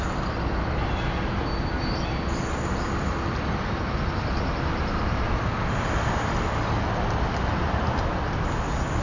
caged birds, train passing ... heavy traffic soundscape
Trieste, Italy